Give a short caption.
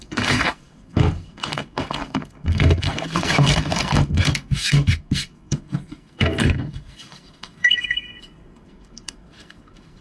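Craft knife cutting printed styrene board along a steel ruler on a cutting mat.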